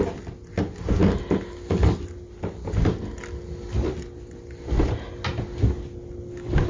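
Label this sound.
footsteps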